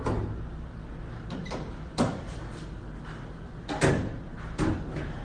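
A car's hood being handled and shut: a handful of short knocks and clunks, the loudest a slam near the end as the hood closes.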